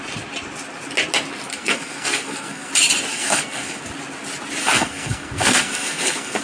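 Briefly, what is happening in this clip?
Plastic courier packaging and bubble wrap crinkling and rustling in irregular bursts as a parcel is cut open and a boxed tripod is pulled out of its wrapping, over a faint steady hum.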